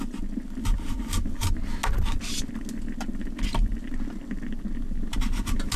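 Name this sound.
knife cutting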